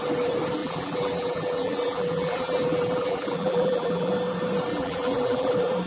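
Small electric polishing tool running steadily, its motor giving a constant hum.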